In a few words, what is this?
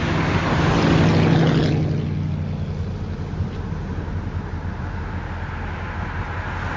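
car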